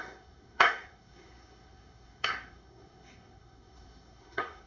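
Steel connecting rods on a stroker crankshaft clinking against the crank and the metal engine case half as the crank is worked into its main bearings: four sharp metal clinks, the loudest about a second in.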